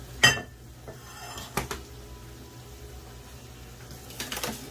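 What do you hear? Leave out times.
Pots and utensils clinking and knocking.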